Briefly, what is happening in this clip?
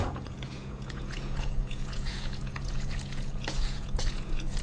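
Chopsticks stirring thick sauced instant noodles in a paper cup after more hot water has been added, wet squishy clicking with some chewing.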